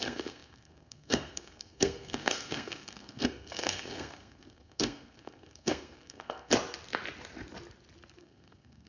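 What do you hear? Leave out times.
Hands kneading and squeezing soft slime mixed with foam beads.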